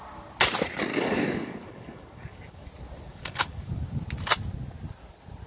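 A single shotgun shot about half a second in, its report echoing for about a second afterwards. A few sharp clicks follow a few seconds later.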